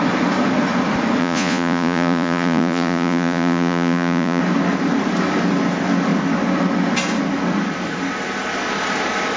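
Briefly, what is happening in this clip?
Automatic fish cake making machine running: a steady mechanical drone.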